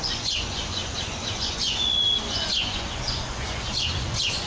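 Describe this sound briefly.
Small birds chirping: quick high chirps throughout.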